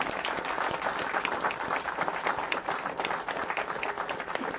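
Crowd of people applauding, a steady patter of many hands clapping.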